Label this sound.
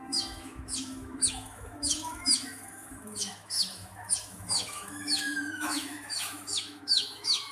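chick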